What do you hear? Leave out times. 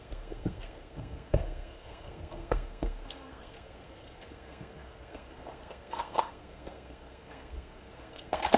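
Close-up eating sounds: chewing and finger-licking, with scattered small clicks and soft thumps.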